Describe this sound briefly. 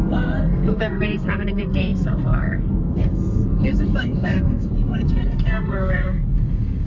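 Women talking inside a moving car, over steady low road and engine noise in the cabin.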